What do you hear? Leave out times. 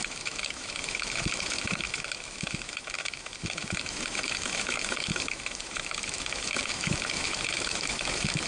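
Underwater ambience: a steady hiss filled with a dense, irregular crackle of tiny clicks.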